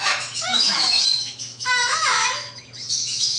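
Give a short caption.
Pet macaw chattering and squawking in several short, irregular bursts.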